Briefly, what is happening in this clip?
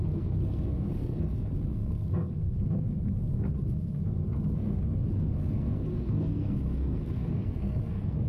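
B&M launched wing coaster train running through its layout: a steady, loud rumble with wind rushing over the on-ride microphone.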